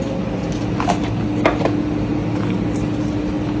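Steady hum of commercial kitchen machinery with a low drone, broken by two or three light clicks about a second and one and a half seconds in as food is handled over a stainless steel bowl.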